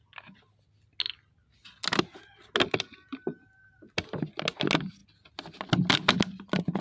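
Plastic bottles being handled, with a run of crackling and clunking, then a softer trickle as liquid starts to pour from a large handled plastic jug into a small plastic bottle near the end.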